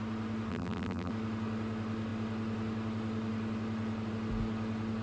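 Steady electrical hum from an amplifier dyno test bench: one strong low tone with fainter overtones above it, holding unchanged throughout.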